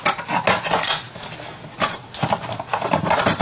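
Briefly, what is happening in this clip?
Thin wooden craft pieces clicking and knocking against each other and the table as a small shelf box is handled and its dividers fitted. The knocks come irregularly.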